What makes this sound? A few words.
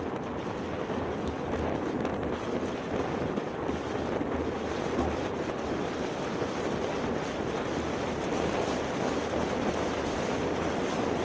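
wind noise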